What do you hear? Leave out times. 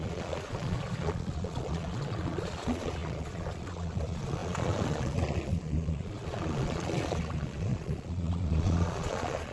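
Small sea waves washing up on a sandy beach.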